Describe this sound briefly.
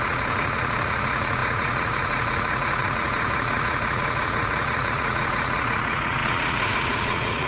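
Idling vehicle engines make a steady drone.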